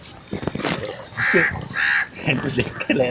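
Boys' voices calling and shouting, with two short harsh calls about a second and a half and two seconds in.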